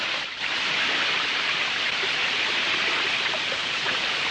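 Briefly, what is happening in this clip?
Water poured in a steady stream over a person's head and splashing down onto them.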